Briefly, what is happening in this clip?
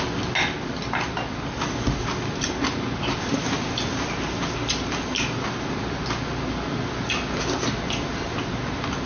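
Eating sounds: chewing braised mackerel and kimchi, with scattered light clicks of metal chopsticks against ceramic bowls, over a steady low hum.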